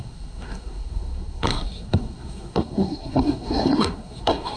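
Handling noise from a TV remote being picked up and handled: about half a dozen sharp clicks and knocks, the loudest about two seconds in, with rustling between them.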